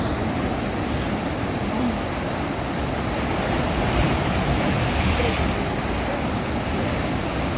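Sea surf washing against shoreline rocks: a steady rushing noise that swells a little around the middle.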